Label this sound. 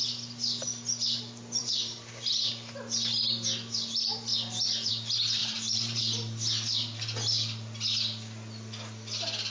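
whinny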